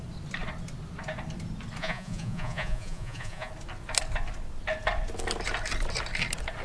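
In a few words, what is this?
clicking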